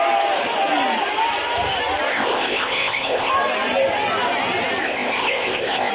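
A large crowd of many voices talking and calling out over one another, steady throughout.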